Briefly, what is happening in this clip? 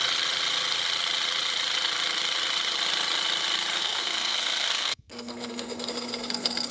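Bench grinder working on a steel ceiling-fan down rod.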